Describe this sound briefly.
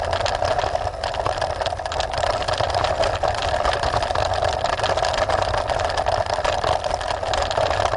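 Trek Top Fuel 9.8 full-suspension mountain bike descending a loose gravel track: tyres crunching over stones and the frame and drivetrain rattling, with wind rumbling on the microphone and a steady buzz under the noise.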